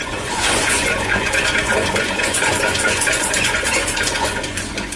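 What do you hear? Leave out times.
Pet rat running hard in a plastic exercise wheel.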